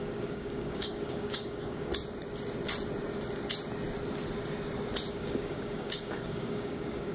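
A handheld lighter clicked about eight times at uneven intervals without staying lit: the lighter is failing.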